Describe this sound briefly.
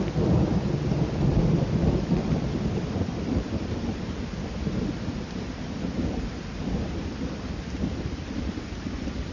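A long roll of thunder over steady rain.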